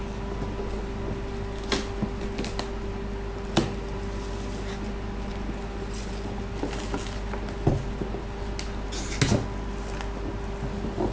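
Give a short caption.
Plastic shrink wrap crinkling and tearing as it is pulled off a cardboard router box, with scattered knocks and taps from the box being handled on a table. A steady hum runs underneath.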